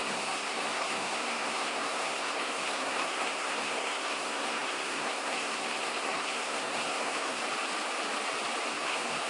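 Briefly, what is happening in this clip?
Small waterfall splashing down over rocks into a pool: a steady, even rush of falling water.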